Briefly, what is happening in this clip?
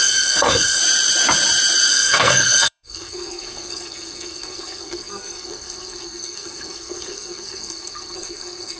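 Insects calling in a steady high-pitched drone.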